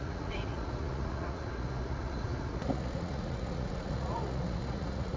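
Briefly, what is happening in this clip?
Steady low rumble of a moving tour bus heard from inside the cabin.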